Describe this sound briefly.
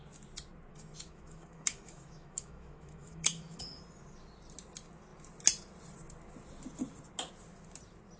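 Ronson Comet flint lighter being worked by hand to test the ignition with a newly fitted, bigger flint.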